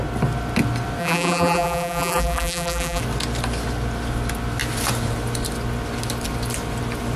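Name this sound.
plastic wrapper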